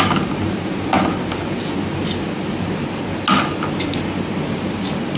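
Mentos candies dropped one at a time into a cut-down plastic bottle of vinegar, three sharp clicks as they land, the loudest about three and a half seconds in, followed by a few faint ticks.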